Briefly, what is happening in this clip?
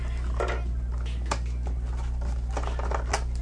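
Irregular clicks, taps and crinkles of lip gloss tubes and their packaging being handled, over a steady low hum.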